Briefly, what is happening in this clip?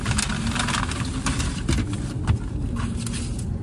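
Paper fast-food bags and wrappers rustling and crinkling in short, irregular bursts as food is unpacked and handled, with a steady low hum of the car cabin underneath.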